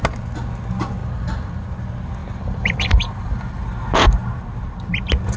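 Cayuga ducklings peeping softly, a few short high peeps, some in pairs, with light knocks and a couple of louder bumps near the middle.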